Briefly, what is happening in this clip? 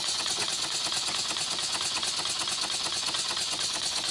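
Model horizontal steam engine running at a steady speed: a fast, even beat of its stroke over a steady hiss.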